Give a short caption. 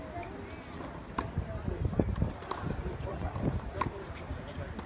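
Tennis balls struck with racquets in a practice rally: several sharp pops at uneven intervals over the chatter of spectators.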